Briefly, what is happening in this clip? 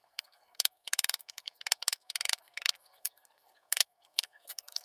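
Hand wood-carving work on a carved wooden flower: quick, irregular scraping and clicking of wood, with loose chips rattling. The strokes come in busy runs with a couple of quieter spells.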